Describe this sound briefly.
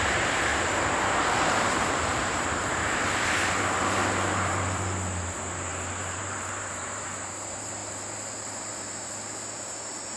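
Boeing 737-800's CFM56 jet engines during landing and rollout.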